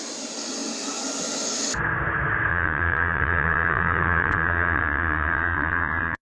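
1/16 Heng Long Type 99 RC tank driving on concrete on its Tamiya 540 electric motors: a steady high whine from the motors and gearboxes over the noise of the tracks. It grows louder as the tank comes close, then cuts off suddenly near the end.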